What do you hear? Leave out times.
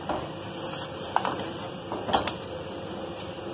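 Steel ladle stirring vermicelli-and-sago milk pudding in a stainless-steel pot, with scattered light clinks and scrapes of the ladle against the pot over a steady low hiss.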